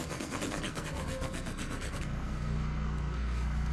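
A pencil scratching across canvas in quick, even hatching strokes, about ten a second, which stop about two seconds in. Under it runs a low steady rumble that grows louder in the second half.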